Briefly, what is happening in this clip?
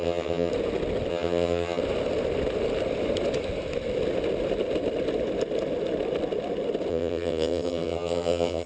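Skateboard wheels rolling over asphalt, a steady rumble heard close up from the board.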